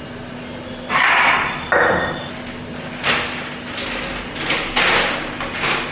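A stainless steel pot clatters and clanks onto a stone counter about a second in, ringing briefly. After that a paper bag rustles and crinkles in several short bursts as it is opened and handled.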